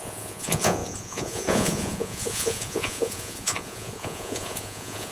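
A 1/4-inch BSP tap being started into brass by turning the lathe chuck by hand: a few sharp clicks and a quick run of small squeaks as the tap cuts, over a low steady hum.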